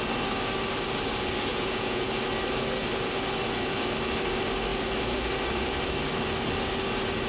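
Nakamura-Tome WTS-150 CNC turning center running: a steady machine hum with a constant mid-pitched tone, as the upper-left turret is jogged along its X axis. A low rumble comes in about four and a half seconds in.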